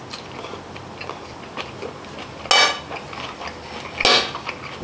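A metal fork clinks sharply against a ceramic plate twice, about a second and a half apart, with a short ring after each strike; faint chewing sounds in between.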